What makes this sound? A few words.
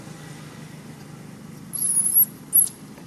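monkey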